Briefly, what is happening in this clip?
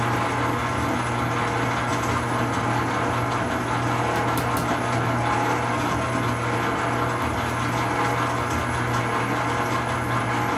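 Commercial planetary stand mixer running steadily, its motor humming with a constant pitch as the beater works the contents of its stainless-steel bowl.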